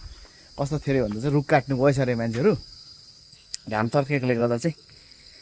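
Steady high-pitched insect chirring that runs without a break, with a man talking over it twice.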